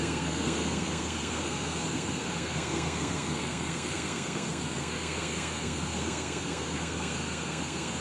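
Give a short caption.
The car ferry M/V Kitsap under way out of its slip: a steady low engine hum and rumble over the rushing churn of its propeller wash.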